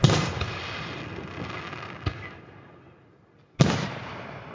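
Aerial firework shells bursting. Two sharp bangs come in quick succession at the start and another loud bang about four seconds in, each followed by a long fading echo, with smaller cracks between them.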